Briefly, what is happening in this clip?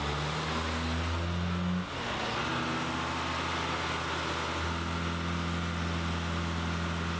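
Car engine on a chassis dynamometer, its revs climbing steadily under load in a long ramp run.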